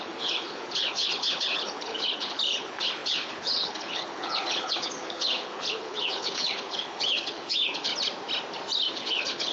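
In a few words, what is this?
bird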